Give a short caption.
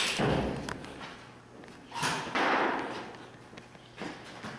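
Sharp cracks and thumps from airsoft play. There are five in all: two pairs.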